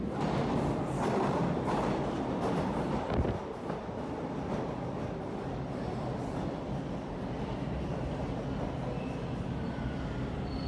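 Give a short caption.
A TTC T1 subway train runs into the station.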